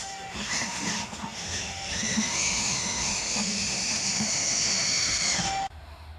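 Electric motor and geared drivetrain of a 1:18 6x6 RC crawler truck whining as it drives. The whine climbs in pitch about one and a half seconds in, holds there, then cuts off abruptly near the end.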